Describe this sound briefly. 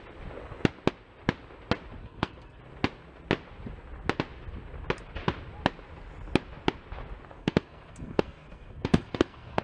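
Aerial fireworks display heard from afar.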